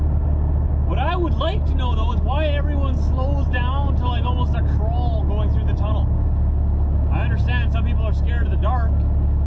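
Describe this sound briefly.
Steady low drone of a semi-truck's engine and tyres at highway speed, heard inside the cab with the windows down. A voice-like sound with short rising and falling pitch glides comes and goes over it.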